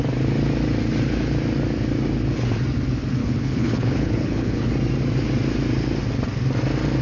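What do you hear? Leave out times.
ATV engine running as it is ridden, its note shifting a few times as the throttle changes.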